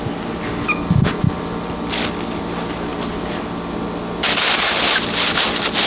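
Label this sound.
plastic bag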